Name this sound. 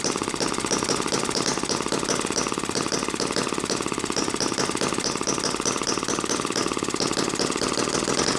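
model engine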